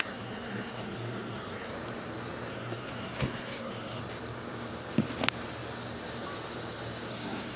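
Insects trilling steadily at a high pitch, with a few sharp clicks or knocks near the start and about halfway through.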